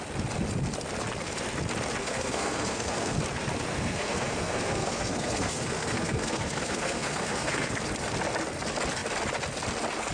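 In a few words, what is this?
mountain bike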